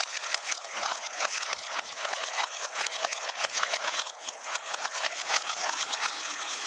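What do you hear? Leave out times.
A long stream of glass marbles rolling down a wooden wavy-groove marble-run slope.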